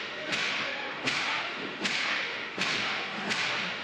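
A series of five sharp cracks about three-quarters of a second apart, each ringing on in the echo of an indoor ice rink: hockey sticks and puck hitting on the ice.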